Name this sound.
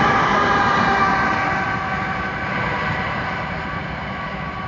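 freight train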